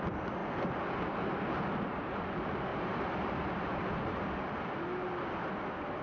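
Ice breaking off the Perito Moreno Glacier's front and crashing into the lake: a loud, steady roar of falling ice and churning water.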